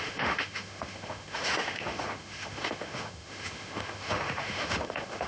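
Paper pages of a colouring book being handled and turned: irregular rustles and light knocks, with the loudest just after the start and a scattering through to the end.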